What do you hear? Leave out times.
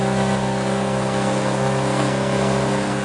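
Inboard tow boat's engine running at wakeboarding speed, pulling a rider, over a steady rushing hiss of the wake.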